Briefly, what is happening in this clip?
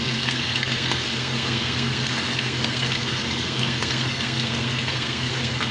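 Tuna and egg frying in a pan: a steady sizzle with scattered small pops.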